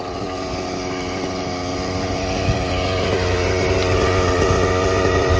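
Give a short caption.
Nitro glow engine of a Gaui NX7 RC helicopter idling on the ground after landing, while its main rotor winds down.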